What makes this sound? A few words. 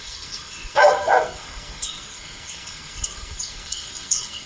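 dog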